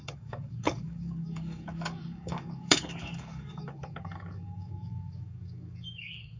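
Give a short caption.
Scattered light clicks and taps of a plastic portable-radio case and battery cover being handled and worked on.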